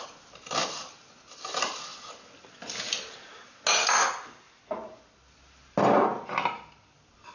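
Kitchen knife chopping onion on a bamboo cutting board, with separate strokes about once a second. From about three and a half seconds in come louder knocks and scrapes as the board is handled and the diced onion is scraped off it into a bowl.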